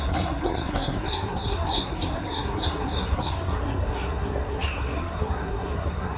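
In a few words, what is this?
bird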